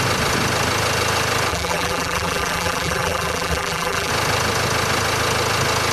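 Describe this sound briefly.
Land Rover Discovery Sport engine idling steadily, heard from close by under the open bonnet.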